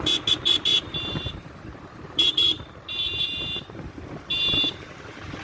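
Vehicle horn honking in a string of toots: four quick beeps, a longer one, two more short beeps, then two longer blasts. Road and wind noise runs underneath.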